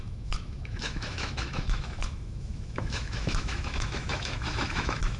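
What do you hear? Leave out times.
Sharp clicks or knocks at an uneven pace.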